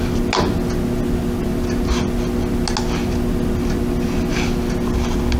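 Computer mouse clicks: one sharp click about half a second in, then two quick double clicks, over a faint steady electrical hum.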